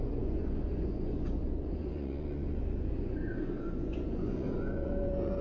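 Steady low rumble of background noise, with faint wavering high tones coming in about three seconds in.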